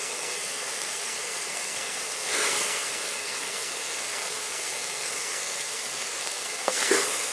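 Wooden spoon scooping and stirring thick chutney in a steel bowl: two short, soft scraping swishes, one a couple of seconds in and one near the end with a small click of the spoon just before it, over a steady hiss.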